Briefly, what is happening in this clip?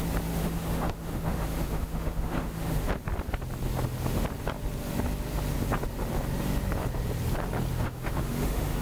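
Mastercraft ProStar 190 ski boat running at speed: the inboard engine's steady drone under rushing water from the wake and wind buffeting the microphone.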